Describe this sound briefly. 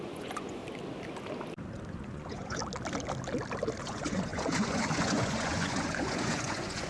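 Shallow river flowing over stones.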